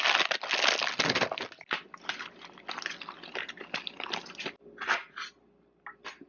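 Brussels sprouts poured from a plastic bag into a stainless steel bowl, the bag crinkling and the sprouts tumbling against the metal for about a second and a half. Then softer, scattered rustling and clicking as the sprouts are handled in rinse water in the bowl, and a few light taps near the end as they are set on a wooden cutting board.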